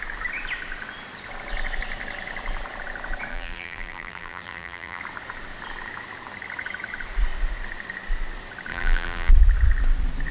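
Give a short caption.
Wild birds singing and calling: many repeated chirps and trills.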